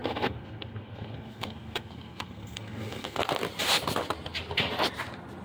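About eight sharp clicks and light knocks at irregular spacing, over a faint steady background.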